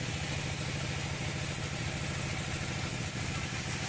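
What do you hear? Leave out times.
Sawmill log band saw running steadily while its blade rips lengthwise through a large teak log: a steady machine drone with the hiss of the blade cutting the wood.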